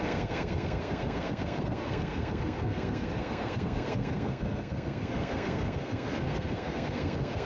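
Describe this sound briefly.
Steady running noise of an ER9T electric multiple unit heard from aboard as it travels along the line, mixed with wind buffeting the microphone.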